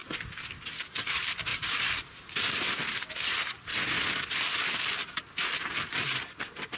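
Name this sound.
spray can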